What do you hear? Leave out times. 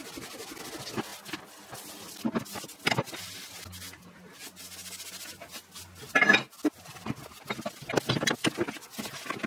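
Rusty cast-iron bench vise parts being scrubbed by hand in a wet plastic tub.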